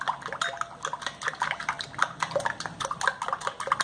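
Egg mixture being whisked with a plastic spoon in a glass bowl: quick, irregular clicking of the spoon against the glass, several strokes a second, with wet slapping of the beaten eggs.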